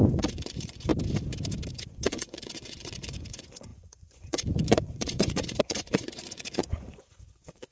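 Hand socket ratchet clicking in short runs as skid plate bolts are worked from underneath, with small metal parts jingling and scuffing on gravel, pausing briefly about three and a half seconds in and again near the end.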